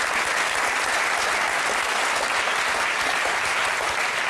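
Studio audience applauding, the clapping dying down slightly near the end.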